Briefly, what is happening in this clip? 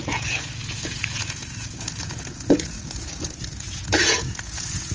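Metal spatula scraping and tapping against a wok as fried rice is stirred.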